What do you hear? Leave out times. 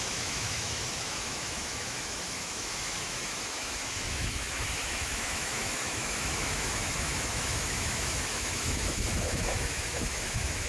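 Heavy rain pouring steadily onto trees in a summer thunderstorm, with wind moving the foliage.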